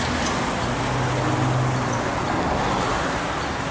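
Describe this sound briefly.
Road traffic.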